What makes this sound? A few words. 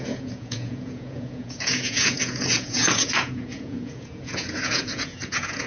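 cat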